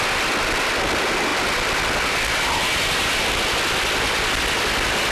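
Helicopter rotor blades chopping rapidly over the steady rush of the engine, heard at the open cabin door, very loud and steady throughout.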